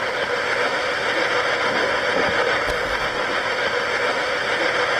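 Spirit box radio static played through a small portable speaker: a steady hiss of sweeping radio noise, boosted in volume, with a brief crackle about three seconds in.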